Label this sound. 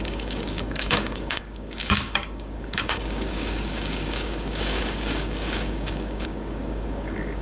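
pouring broth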